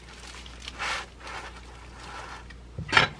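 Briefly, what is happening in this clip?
Hands working a bread-roll sandwich on parchment paper.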